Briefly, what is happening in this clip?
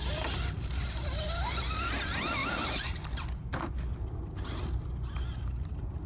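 Brushless electric motor and gears of a Traxxas Slash 2WD radio-control monster truck whining in several bursts of acceleration, the high-pitched whine rising and falling in pitch as the throttle is worked.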